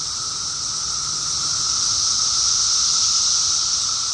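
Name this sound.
cicada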